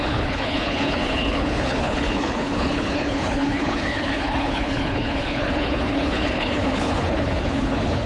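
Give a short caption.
Norfolk Southern freight train.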